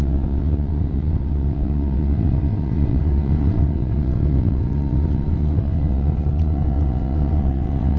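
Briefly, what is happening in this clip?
Boeing 737-800's CFM56-7B turbofan engines at takeoff thrust, heard from inside the cabin. There is a steady loud roar over a deep rumble.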